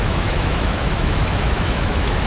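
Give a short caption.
Steady heavy rain.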